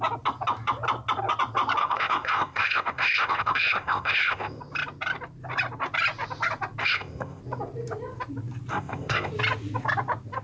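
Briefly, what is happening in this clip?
Chukar partridge calling.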